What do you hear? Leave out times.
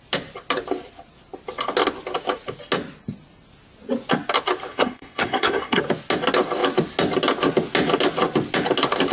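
Rapid metallic clicking and tapping of a wrench working the union nut of a new brake hose as it is tightened. The clicks come in short bursts.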